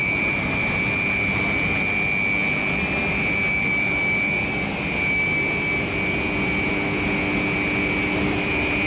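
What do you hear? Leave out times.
Pellet plant machinery running.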